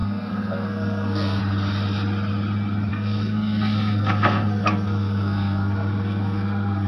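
Hitachi hydraulic excavator's diesel engine running steadily under load as it swings a heavy log with its grapple, with two sharp knocks about four seconds in.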